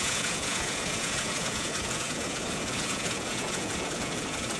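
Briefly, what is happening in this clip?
A 1983 Vespa PX 125 E's single-cylinder two-stroke engine running steadily at idle, warmed up. It has been freshly revived after twenty years standing, with its original carburetion.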